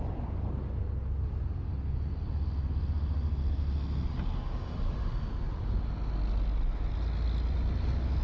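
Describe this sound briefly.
Heavy diesel engines of a John Deere 644H wheel loader and a single-axle International dump truck running.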